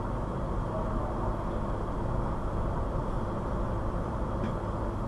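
Steady background noise, an even low rumble without speech or any distinct event.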